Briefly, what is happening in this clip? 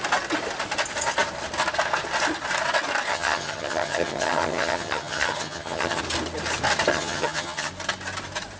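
Wooden ox-cart rattling and clattering as it rolls over a bumpy dirt track, a dense, irregular run of clicks and knocks.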